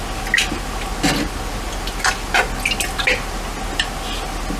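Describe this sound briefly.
Water dripping and plopping in a small tank as a rubber squirt toy is squeezed and moved underwater and at the surface to fill it. The sound is faint, with scattered short drips and plips.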